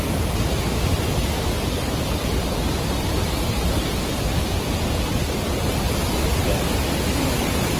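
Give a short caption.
Floodwater rushing through the open spillway gates of Warragamba Dam and crashing into the churning river below: a loud, steady rush of water.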